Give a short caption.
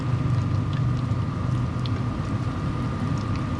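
Steady hum of a running kitchen appliance: a fan drone with a constant high whine, and faint scattered ticks over it.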